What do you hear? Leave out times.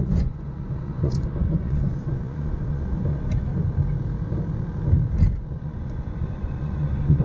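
Steady low rumble of a car's engine and tyres on the road, heard from inside the cabin while driving.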